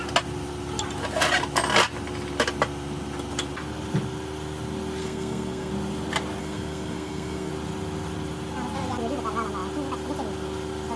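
Steel grader transmission parts, clutch plates, bearing races and gears, clinking and knocking now and then as they are oiled and fitted together by hand, over a steady low machine hum.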